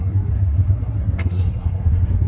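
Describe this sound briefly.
A steady low rumble of open-air background noise.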